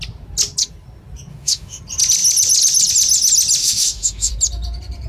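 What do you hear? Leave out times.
Velvet-fronted nuthatches calling.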